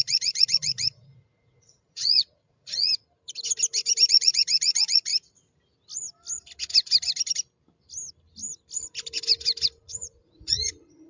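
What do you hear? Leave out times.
Male olive-backed sunbird (sogok ontong) chirping.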